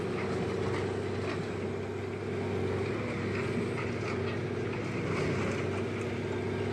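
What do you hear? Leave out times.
Excavator's diesel engine running steadily under load, with metal scraping, crunching and clanking as its grapple tears at a wrecked vehicle.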